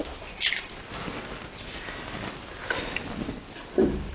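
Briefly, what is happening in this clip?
Irregular knocks and clunks of metal machine parts being handled as the power feeder on a Felder KF 500 shaper is swung aside and moved.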